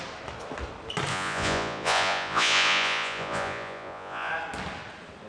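Nohejbal ball being kicked and bouncing on a sports-hall floor during a rally: several sharp thuds, each ringing out in the hall's echo. A voice calls out briefly a little after the middle.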